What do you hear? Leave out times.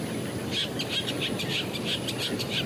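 Long-tailed shrike calling: clusters of short, varied chirping notes that come again and again with short gaps between them, over a steady low background noise.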